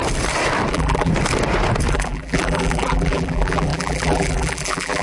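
Loud rushing and clattering of a car crashing off the road, heard from inside the cabin as the car tumbles through roadside brush, with many knocks and bangs. The noise drops briefly about two and a half seconds in, then a sudden loud hit.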